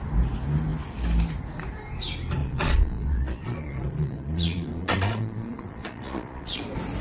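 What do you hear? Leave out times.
Skewered beef liver and lamb fat-tail sizzling and crackling over hot charcoal in a mangal.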